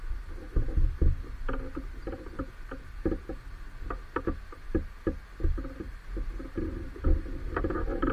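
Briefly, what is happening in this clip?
2007 JLG E450AJ electric articulating boom lift working as its boom moves and its turret turns.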